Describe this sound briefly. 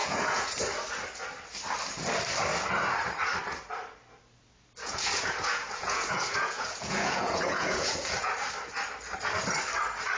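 A husky and a golden retriever play-fighting rough.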